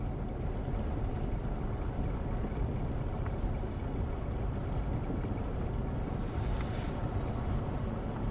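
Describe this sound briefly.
Strong blizzard wind buffeting the microphone, a steady low rumble with hiss.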